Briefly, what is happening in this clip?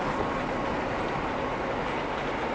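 A long freight train of container flatcars rolling past on the rails: a steady clatter and rumble of wheels that slowly fades as the train moves away.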